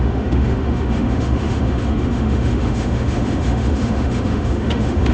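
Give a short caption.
Meat sizzling on a hot kamado grill's grate, with a few sharp metal clicks from tongs.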